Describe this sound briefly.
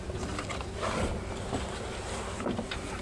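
Interior of an E351-series electric limited express train rolling slowly away from a platform: a steady low hum with a faint steady tone, broken by a few sharp knocks from the moving car.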